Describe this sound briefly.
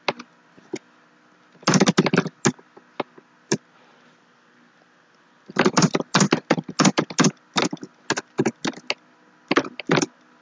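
Typing on a computer keyboard: bursts of rapid key clicks, separated by pauses and a few single keystrokes. A faint steady hum runs underneath.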